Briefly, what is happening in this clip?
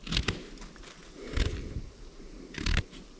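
A series of short, sharp crunches and snaps at close range, about six of them, irregularly spaced.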